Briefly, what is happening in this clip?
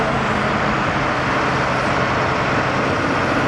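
Caterpillar 966F wheel loader's diesel engine running steadily under load as it lifts and dumps a bucket of earth into a dump truck, a dense even rush of machine noise.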